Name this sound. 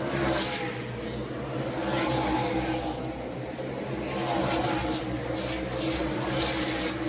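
race car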